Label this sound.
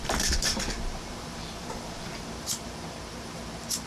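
starter cord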